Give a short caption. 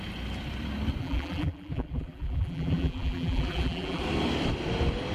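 Wind buffeting the microphone.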